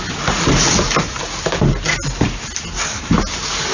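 Flaps of a large, already untaped cardboard shipping box being lifted and handled: rustling and scraping of cardboard with a few short knocks, the sharpest about two seconds in.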